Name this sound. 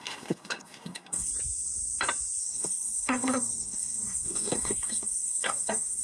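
insects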